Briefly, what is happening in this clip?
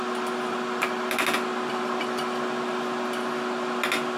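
Short clinks and taps of metal utensils against a stainless steel saucepan and a plate, a few at a time, over a steady background hum.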